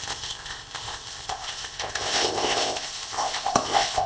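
Rice for biryani frying and sizzling in ghee in a metal pan, stirred with a metal spoon. The sizzle grows louder about halfway through, and a few spoon scrapes and knocks against the pan come near the end.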